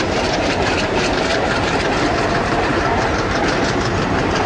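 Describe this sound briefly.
A pair of WDM-3A ALCO diesel-electric locomotives running together under power, their engines chugging steadily over the noise of the train on the rails.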